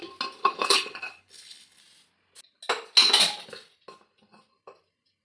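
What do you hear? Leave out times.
An aluminium pressure cooker being opened.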